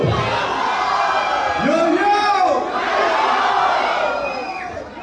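Concert crowd cheering and shouting loudly, with two long shouts that rise and then fall in pitch, one at the start and one about two seconds in, followed by a steady roar of cheering that dies down near the end.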